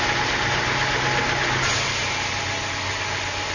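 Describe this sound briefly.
Band sawmill running steadily as its blade saws through a teak log.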